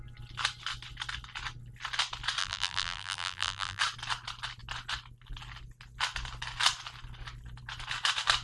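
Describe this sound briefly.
Rubik's cube being twisted rapidly by hand: a continuous stream of dense plastic clicking and clacking as the layers turn.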